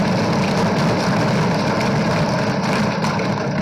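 Many legislators thumping their desks in applause in a large chamber, a loud, dense, steady rumble that stops as the speech resumes.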